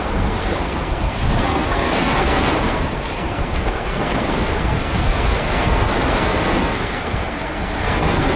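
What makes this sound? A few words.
sea waves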